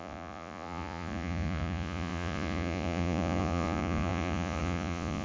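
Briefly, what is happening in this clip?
Big ocean waves breaking on a sandy beach.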